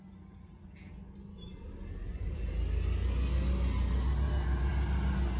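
Mercedes-Benz city bus pulling away from the stop and driving past. Its engine rumble builds about two seconds in and stays loud as it passes close by.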